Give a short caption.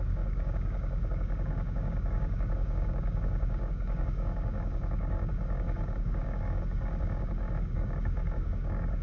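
Light airplane's piston engine and propeller running at low power while taxiing, heard inside the cabin as a steady low drone.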